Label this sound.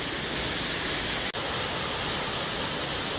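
waterfall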